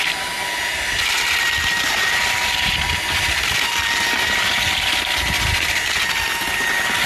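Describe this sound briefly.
Handheld electric paddle mixer running at steady speed with a constant motor whine, churning hot-mixed quicklime mortar of sand and stone dust in a metal dustbin, with gritty scraping from the paddle. The mortar is still on the dry side.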